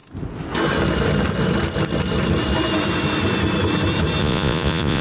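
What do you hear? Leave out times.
Cordless drill driving a large hole saw through the steel floor of a pickup bed. It starts in short bursts.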